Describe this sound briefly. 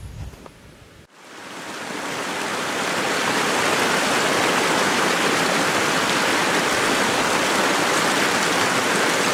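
Mountain stream rushing over rocks.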